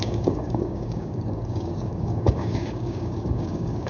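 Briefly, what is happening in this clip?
Yellow plastic strapping being handled and pulled around a cardboard cargo box: scattered light clicks and rustles.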